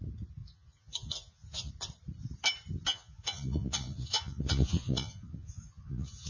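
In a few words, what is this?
utensil on pot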